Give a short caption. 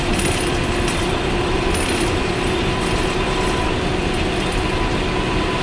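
Steady engine and road noise heard inside an express coach cruising at highway speed, with light rattles and clinks from the cabin now and then.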